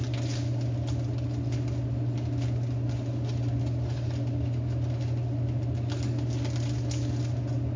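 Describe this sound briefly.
A steady low hum, with faint scattered small clicks and rustles from a paper nail-sticker sheet being handled.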